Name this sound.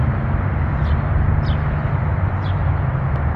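bird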